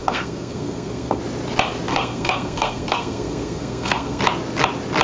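Chef's knife dicing red onion on a plastic cutting board: sharp knocks of the blade striking the board. Two single strokes come first, then two runs of about three strokes a second with a short pause between.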